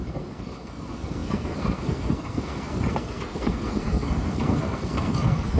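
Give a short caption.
Steam-hauled passenger train running along the line, heard from a carriage window: a steady rumble of the wheels with irregular clicking over the rail joints.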